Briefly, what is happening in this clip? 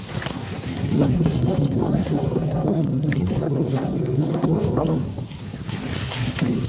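Wind buffeting the phone's microphone in gusts, over the sloshing and splashing of legs wading through shallow sea water.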